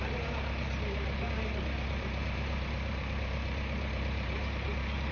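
JCB 3DX backhoe loader's diesel engine idling steadily.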